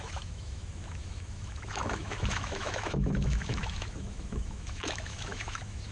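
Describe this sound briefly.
A hooked fish thrashing and splashing at the water's surface beside a kayak while being fought on a rod.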